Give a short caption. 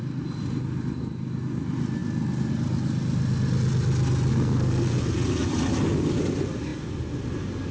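Union Pacific diesel freight locomotive passing close beneath.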